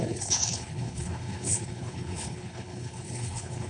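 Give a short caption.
Steady low mechanical hum.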